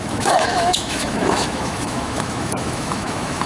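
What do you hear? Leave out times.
Tennis serve.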